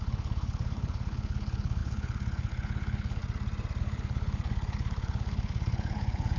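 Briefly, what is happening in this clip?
Massey Ferguson 135 tractor engine running steadily, turning a belt-driven borehole pump, with water splashing out of the outlet.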